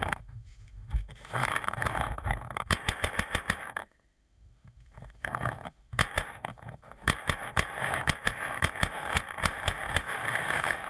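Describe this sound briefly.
Dense, rapid crackling and rustling of dry leaves and brush, with clattering handling noise on a head-mounted camera, as a paintball player moves through the woods.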